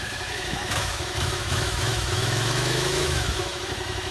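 Yamaha MT-07 parallel-twin engine heard at the exhaust muffler, running near idle and then revved once around the middle, its pitch rising and falling back. A few sharp cracks come just before the rev.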